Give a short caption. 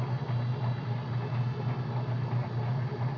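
Freshly replaced Fujidenzo washing machine motor running with a loud, steady hum as it turns the pulley and belt, a sign that the new motor and its rewiring work.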